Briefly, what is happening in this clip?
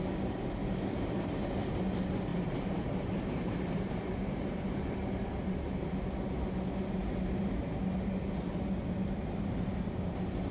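Freight train of tank cars and hopper cars rolling past: a steady rumble of steel wheels on rail with a low hum, and a couple of brief high wheel squeals.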